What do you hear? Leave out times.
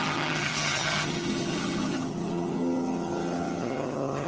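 Opel Corsa B race car's engine driven hard on a wet track, its revs climbing and falling over and over as it accelerates, lifts for corners and changes gear, with several sharp drops in pitch.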